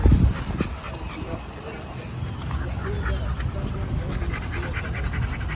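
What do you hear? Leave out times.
A Boxer dog panting over a low rumble of wind on the microphone.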